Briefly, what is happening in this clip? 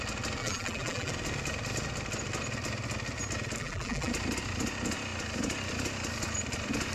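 Enduro dirt-bike engine running hard on an off-road climb, its pitch rising and falling as the throttle is worked.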